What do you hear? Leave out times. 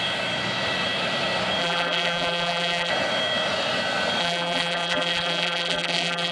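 Boeing 737-200's Pratt & Whitney JT8D turbofan engines at taxi power: a steady high whine over a constant rush of jet noise.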